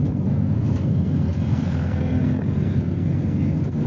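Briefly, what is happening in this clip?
Truck engine running steadily at cruising speed with road noise, heard from inside the cab as a continuous low drone.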